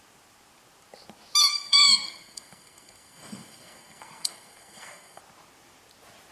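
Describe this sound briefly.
A squeaky toy ball squeezed in an English setter puppy's jaws.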